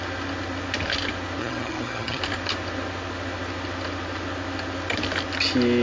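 Computer keyboard being typed on slowly: a few scattered single keystrokes, over a steady low hum.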